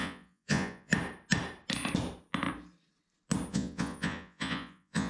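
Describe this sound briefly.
Hand hammer striking a red-hot bloomery-iron spearhead on a steel anvil while forming the blade core.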